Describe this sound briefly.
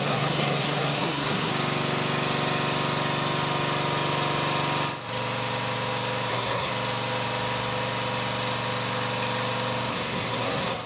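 Steady machine hum.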